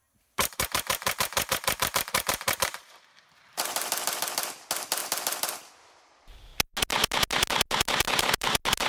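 Semi-automatic pistol firing fast strings of shots, about ten a second, in three bursts with short breaks between. The bursts start and stop abruptly.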